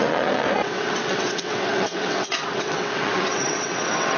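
Metal-cutting workshop machine running as it works steel sprocket blanks: a steady machine hum with dense metallic clatter and a few sharp knocks.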